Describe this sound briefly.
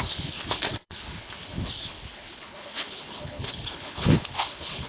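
Outdoor ambience with birds chirping and scattered knocks and bumps.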